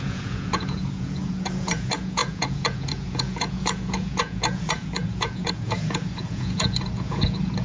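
Old turbocharger's compressor wheel and shaft worked by hand at the nut, giving light, even clicks about four a second: the shaft has bad play.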